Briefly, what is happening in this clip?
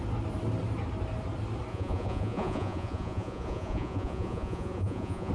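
Interior running sound of a Seibu New 101 series electric commuter train between stations: a steady rumble of wheels and running gear, with a few short clacks over rail joints.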